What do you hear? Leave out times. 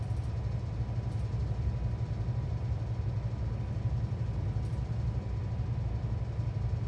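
Steady low drone of a Scania K360 coach's nine-litre five-cylinder diesel and its road noise, heard from inside the passenger cabin on the move, with a faint steady whine.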